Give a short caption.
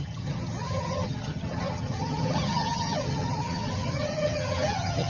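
Electric motor of a scale RC crawler truck whining, its pitch rising and falling with the throttle as it creeps toward a muddy water hole, over a steady low hum.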